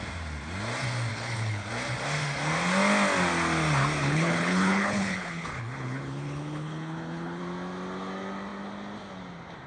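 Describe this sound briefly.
Turbocharged Lada Niva engine, running on LPG at about 0.4 bar of boost, accelerating hard: the revs climb and fall back several times as it shifts up through the gears.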